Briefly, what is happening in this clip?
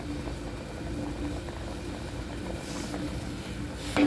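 Beef jungle curry boiling in an aluminium pot, bubbling steadily.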